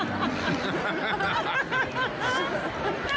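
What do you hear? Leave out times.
Crowd chatter: many voices talking over each other, with bits of laughter.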